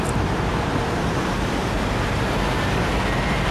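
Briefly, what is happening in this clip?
Steady low rumble of a vehicle running.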